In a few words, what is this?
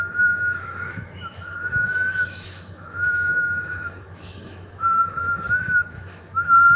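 parrot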